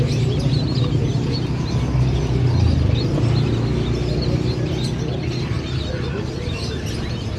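A crowded cage of trapped scaly-breasted munias chirping: many short, high calls overlapping without a break. A low steady hum runs underneath and drops away about two and a half seconds in.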